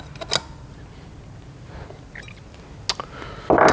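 Light metal clicks of a hex key working the socket heads of M6 bolts in a pit bike engine's aluminium intake manifold adapter as they are tightened down: a few clicks near the start, two more about three seconds in, then a louder knock near the end.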